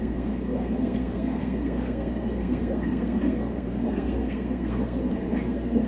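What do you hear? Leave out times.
Aquarium water bubbling and trickling steadily, over a low steady hum.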